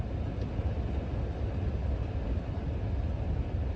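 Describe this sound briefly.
Steady roar of torrential typhoon rain and wind, with a deep rumble of wind on the microphone, as cars plough through floodwater and throw up spray from their tyres.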